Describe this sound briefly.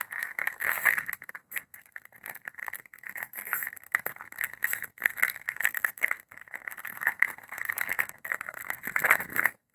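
Foil wrapper of a Pokémon Steam Siege booster pack crinkling as it is torn open and peeled off the cards.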